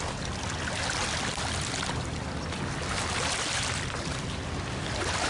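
River water washing and lapping: a steady hiss of moving water that swells a little about three and a half seconds in.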